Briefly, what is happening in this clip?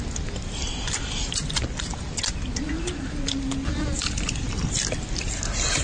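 Close-up eating of masala fish by hand: quiet biting and chewing, with several sharp wet mouth clicks and crunches scattered irregularly.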